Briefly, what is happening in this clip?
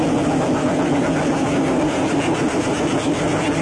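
Many Yamaha RX-King two-stroke motorcycles revving at once, their exhausts merging into one loud, steady mass of engine noise.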